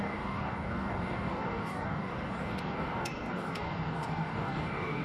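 Metro train running into an underground station: a steady rumbling rush with a few sharp clicks.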